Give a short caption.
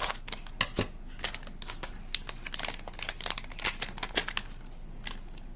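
Shiny plastic blind bag crinkling and crackling in the hands as it is worked and torn open.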